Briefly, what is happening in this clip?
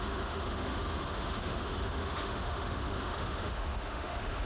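Steady engine noise on an airfield apron, a continuous drone with a strong deep rumble.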